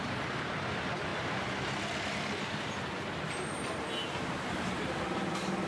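Steady street traffic noise with vehicle engines running, a low engine hum showing through.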